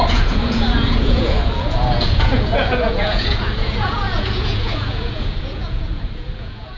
Zhongxing Rd., Jincheng Township - Walking in the Street
Walking in the Street, Traffic Sound